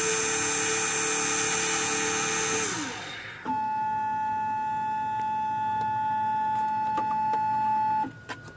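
Automatic key-cutting machine's milling spindle running steadily as it cuts a Jeep Patriot key blade, then winding down with a falling pitch about two and a half seconds in. A second, higher steady motor whine from the machine follows for about four and a half seconds and cuts off suddenly, then a few light clicks as the cut key is unclamped.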